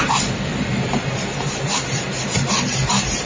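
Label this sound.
pen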